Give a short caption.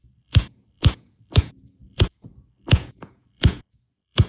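A diamond painting pen pressing resin drills onto the sticky canvas one at a time.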